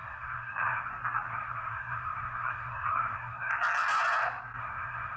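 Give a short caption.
Spirit box radio static played back through the small speaker of a handheld Panasonic voice recorder.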